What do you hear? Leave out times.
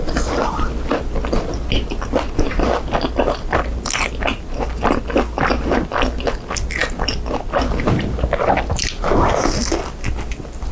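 Close-up chewing and biting of crispy fried snacks, dense irregular crunches.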